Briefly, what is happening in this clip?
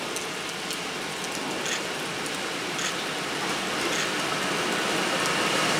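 Freight train hauled by a Siemens Class 189 electric locomotive, with a long string of open coal wagons, approaching and passing.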